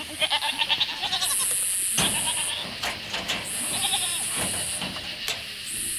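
Goats bleating now and then, with a few sharp knocks. Behind them, a high buzzing insect chorus switches on and off about every second.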